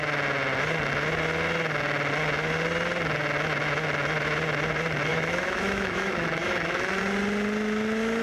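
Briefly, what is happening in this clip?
Electric motor and gear train of a Tamiya radio-controlled buggy whining as it drives, over a hiss of tyre and road noise.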